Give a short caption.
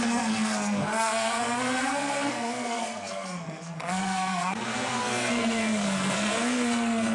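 Rally car engines revving hard and dropping back through repeated gear changes as the cars brake and accelerate through a chicane, several cars passing one after another.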